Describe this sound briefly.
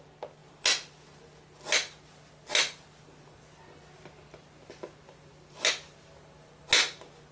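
Kitchen knife cutting through mango flesh and striking a plastic cutting board.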